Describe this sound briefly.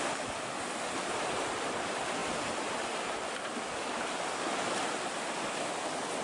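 Small sea waves washing in over sand and stones between rocks, a steady surf wash.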